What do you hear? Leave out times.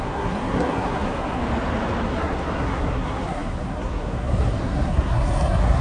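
Street traffic noise: a steady wash of passing vehicles.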